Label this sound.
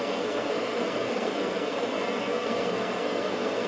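gas furnace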